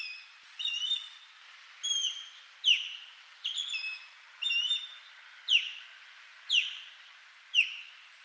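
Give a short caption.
Osprey calling.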